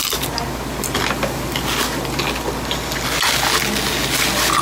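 A tortilla chip crunching as it is bitten at the start, then quiet chewing with scattered small clicks and one sharper click about three and a half seconds in.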